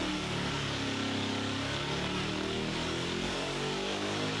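Boosted drag-race engine running on an engine dyno. Its revs dip and climb back in the first two seconds or so, then hold fairly steady.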